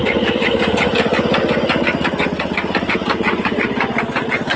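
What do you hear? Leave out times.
Small petrol engine running a belt-driven toka (chaff cutter) that chops green fodder, with a fast even pulse.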